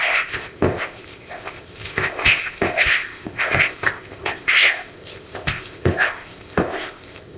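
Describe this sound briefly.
Spoon stirring wet raw ground-beef meatloaf mixture in a plastic bowl: irregular squishing strokes, with a few sharper clicks of the spoon against the bowl.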